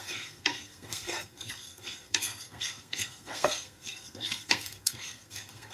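Wooden spatula stirring fennel, fenugreek and nigella seeds as they roast in a non-stick pan: repeated scraping strokes with the dry rustle of the seeds, about one or two a second.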